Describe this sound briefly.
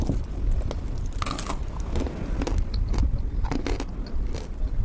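Dry chalk being bitten and chewed: a run of irregular sharp crunches.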